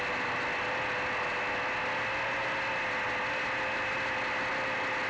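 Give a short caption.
Quadcopter's four DT750 brushless motors spinning 11x4.7 propellers in flight, heard up close from a camera mounted on the frame: a loud, steady buzzing whine whose pitch wavers slightly as the throttle shifts.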